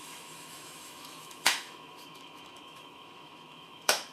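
Two sharp snaps about two and a half seconds apart as a bicycle tire is worked by hand onto the rim of a rear hub-motor wheel, the bead snapping over the rim edge.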